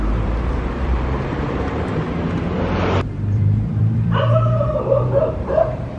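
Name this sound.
BMX bike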